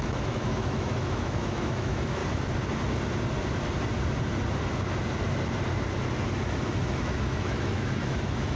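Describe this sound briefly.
Steady road noise inside a car's cabin while cruising at motorway speed: tyre roar and engine hum, heaviest in the low end and unchanging throughout.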